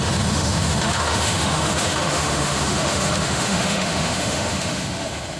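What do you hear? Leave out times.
Engine of a ride-on miniature diesel-style locomotive running steadily as it hauls its train of cars past.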